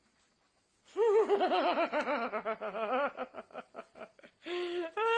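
A person laughing: after about a second and a half of quiet, a long high warbling laugh, then short breathy giggling pulses and higher laughing sounds near the end.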